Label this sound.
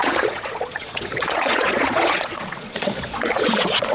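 kayak paddle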